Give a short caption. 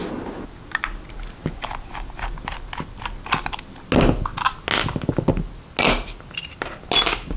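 Clicks, taps and small metal clinks from handling a metal Stanley utility knife and its blade dispenser during a blade change.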